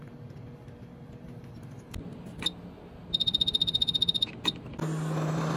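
Quick hot-air rework station: a couple of faint clicks, then a fast run of short high beeps for about a second as its temperature button is pressed, then another click. About four and a half seconds in, its hot-air nozzle starts blowing with a steady rush of air over a low fan hum.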